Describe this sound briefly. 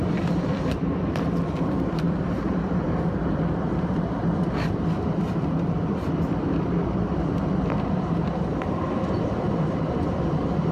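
Steady in-flight cabin noise of an airliner: the low, even drone of the engines and rushing air, with a few faint clicks scattered through it.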